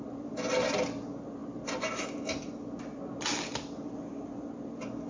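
Cooked coconut shrimp being picked by hand out of an air fryer basket and set on a plate: four or so brief scrapes and light knocks, over a faint steady hum.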